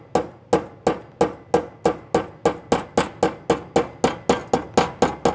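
A hammer steadily tapping a dent out of a stainless steel car trim strip: about two dozen light, ringing metallic taps, quickening from about three to about five a second.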